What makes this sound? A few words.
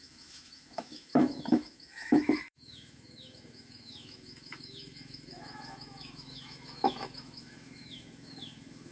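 screwdriver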